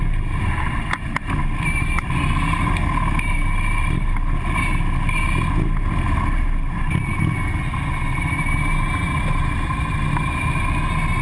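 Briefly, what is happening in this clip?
Harley-Davidson police motorcycle's V-twin engine running under way, heard from a camera mounted on the bike. Its pitch rises and falls a little with the throttle.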